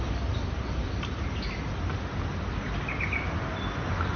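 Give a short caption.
Short bird chirps now and then over a steady low rumble of outdoor background noise.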